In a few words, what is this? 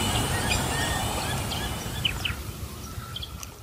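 birds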